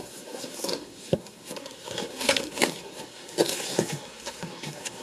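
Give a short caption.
Scattered, irregular knocks and clatter.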